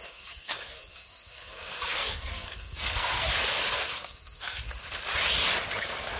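A steady, high-pitched trill of night insects, with three bursts of rustling as the tent's fabric door flap is pulled and handled, the longest about two and a half seconds in.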